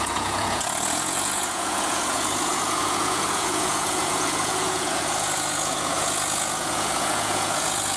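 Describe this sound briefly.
Farm tractor diesel engines running steadily under load as a line of tractors drags through deep mud, with a low engine hum.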